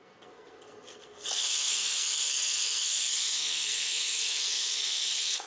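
Bergner stainless-steel pressure cooker's valve releasing steam: a faint hiss builds, then a loud steady hiss starts suddenly and runs for about four seconds before cutting off sharply. This is the cooker's first whistle, the sign that it has come up to full pressure.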